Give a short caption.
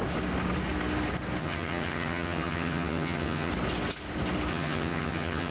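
Construction site hoist cage travelling on the outside of a tower, its drive running with a loud, steady mechanical noise and a low hum.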